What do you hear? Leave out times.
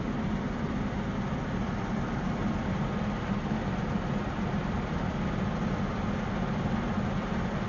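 1980s furnace blower motor running steadily with a low hum, still shaking somewhat on its cracked mounting bracket, which has been steadied with two added screws.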